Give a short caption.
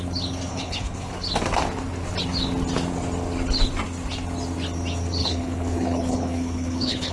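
Small feeder birds chirping over and over while they feed.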